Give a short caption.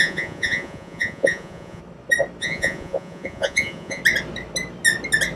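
Dry-erase marker squeaking on a whiteboard while words are written: a quick, irregular series of short, high squeaks, one for each stroke.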